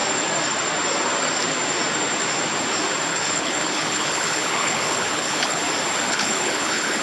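Steady outdoor background hiss with a high, even whine and faint regular pulsing, broken by two short clicks in the second half.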